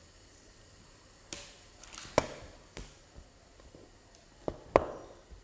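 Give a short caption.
A spatula knocks against a pot of boiling noodles while stirring them.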